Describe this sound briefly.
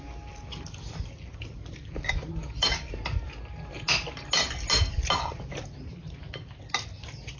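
Cutlery clinking and scraping against plates as people eat, in scattered sharp clinks.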